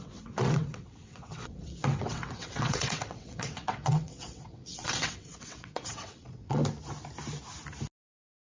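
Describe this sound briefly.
Handling at a desk: paper and a booklet rustling.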